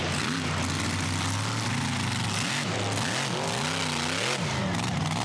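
Supercharged big-block V8 of a rat rod mega truck running hard on a dirt race course. The engine revs up and down again and again as the throttle is worked, climbing highest near the end.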